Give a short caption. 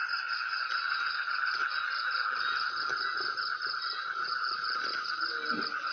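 Steady night chorus of calling frogs and insects, a continuous pulsing trill.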